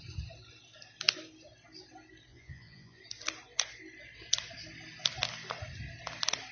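Clear plastic coin-album pockets crackling and clicking as fingers press on and handle the coins inside them. One sharp click comes about a second in, then a run of quick clicks through the second half.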